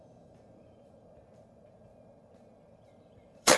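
A .22 Beeman QB Chief PCP air rifle firing a single shot near the end: one sharp, loud crack.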